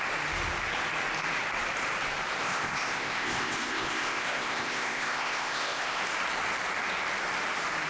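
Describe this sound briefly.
Audience applauding after an orchestral piece ends.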